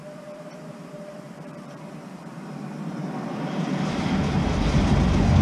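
Rodalies R3 commuter train, two coupled electric units, approaching. A steady tone is heard throughout, and the rumble of the train grows steadily louder over the second half.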